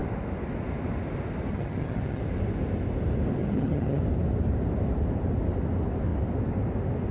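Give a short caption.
Ocean surf washing against a rock shelf, mixed with wind rumbling on the microphone.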